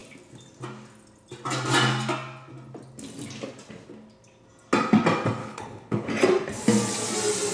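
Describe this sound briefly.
Kitchen tap running into a sink, with pots and dishes clattering.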